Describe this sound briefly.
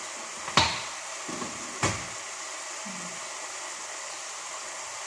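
Chicken and vegetables frying in a pan with a steady sizzling hiss, broken by a few clinks and knocks of metal cookware and utensils.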